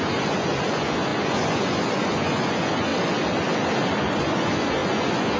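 Several high-rise buildings collapsing together in a controlled implosion demolition, heard as a dense, even rush of noise at a steady level.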